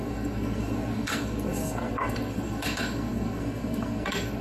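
Hands rubbing seasoning into raw beef chunks in a glass baking dish, with four sharp clinks as the meat and hands knock against the glass, over a steady low hum.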